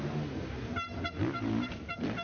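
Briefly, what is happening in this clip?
Enduro dirt bike engine revving up and down as the rider climbs a rock wall, with a horn sounding a steady pitched blare over it.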